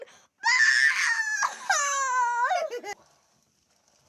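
A young child crying out loudly in a high-pitched wail for about two seconds. It starts rough and screechy, then becomes a clear cry that slides down in pitch and rises again at the end.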